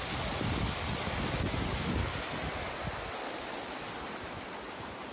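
Snowmelt water cascading down a rocky slope: a steady rush of water. Wind gusts on the microphone in the first couple of seconds.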